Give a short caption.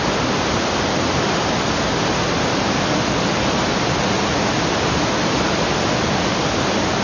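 Mountain waterfall and whitewater rapids fed by snowmelt, rushing loudly over rocks close by in one steady, unbroken sound.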